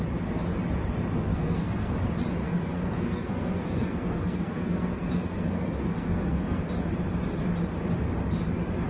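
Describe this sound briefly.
Inside a wooden M-24 vintage tram running along its street track: a steady rumble of wheels on rail under a motor hum, with frequent light clicks and rattles.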